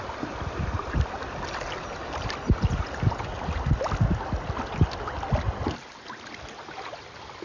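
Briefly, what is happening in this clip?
River water lapping and splashing around a paddled canoe, with short splashes of paddle strokes.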